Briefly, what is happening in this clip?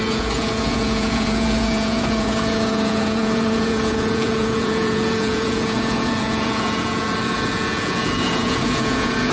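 Hydraulic power unit of a scrap metal baler running with a steady hum.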